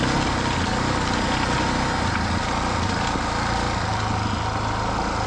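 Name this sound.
motorcycle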